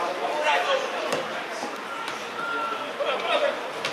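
Footballers' voices calling out across an open pitch, with a sharp thud of a football being kicked a little over a second in.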